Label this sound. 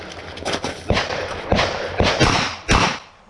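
handgun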